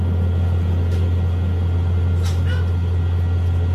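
Steady low hum, with a brief faint high-pitched call about two and a half seconds in.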